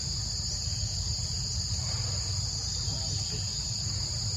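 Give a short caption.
Steady high-pitched insect chorus holding two even pitches, over a low steady rumble. A few faint clicks.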